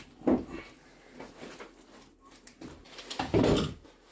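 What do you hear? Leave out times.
Thin wooden laminating strips and tools handled on a workbench while a bent lamination is glued up: scattered light knocks, clicks and scrapes, with a few heavier wooden thumps.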